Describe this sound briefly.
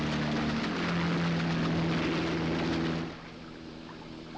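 Motorboat running fast with loud rushing spray and a steady low drone.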